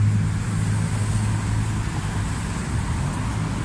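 Steady low engine hum with road traffic noise.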